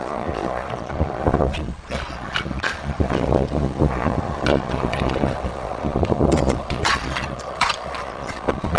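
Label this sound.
skateboard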